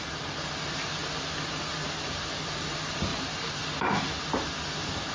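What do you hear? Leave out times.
Festival dumplings deep-frying in a pot of oil: a steady sizzle. A few short knocks break in.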